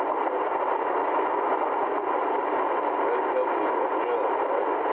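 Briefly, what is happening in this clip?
Steady, loud hiss from a police car's back-seat camera recording, with faint, unintelligible speech underneath.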